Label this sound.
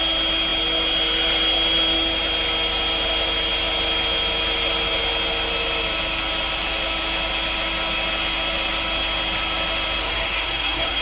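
air pump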